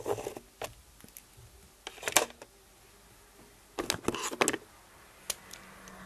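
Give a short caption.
A pen tip scraping round and round on paper as a plastic Spirograph gear is turned inside its toothed ring: a fast, rattling scratch of many quick strokes.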